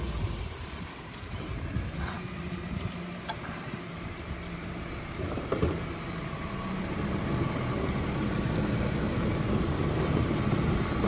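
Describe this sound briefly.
Mack LEU garbage truck's diesel engine revving as it pulls away and runs up through the gears.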